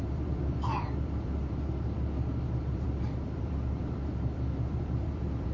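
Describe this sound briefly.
Caterpillar C13 ACERT diesel engine of a NABI 40-foot transit bus, heard from inside the cabin, running at a steady speed with a low drone that neither rises nor falls.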